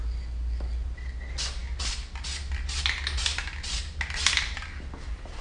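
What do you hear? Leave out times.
Aerosol can of clear coat spraying in many short hissing bursts with brief gaps between them, over a steady low hum.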